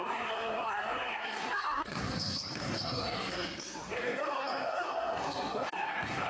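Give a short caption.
Basketball game sounds in a large gym: a ball bouncing on the hardwood court among scattered impacts, with players' voices running underneath.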